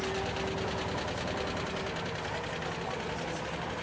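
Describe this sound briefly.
Citroën 2CV's air-cooled flat-twin engine running with a fast, buzzy pulse as the car drives slowly past, growing fainter as it moves away.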